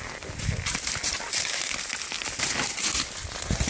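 A horse stepping over and through dead birch branches and brush: twigs crackling and snapping under its hooves, with a few dull hoof thuds.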